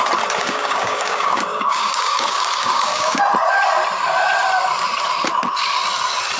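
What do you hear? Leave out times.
Small electric motors and gearboxes of radio-controlled construction models, a dump truck and a tracked excavator, whirring steadily with frequent clicks and rattles.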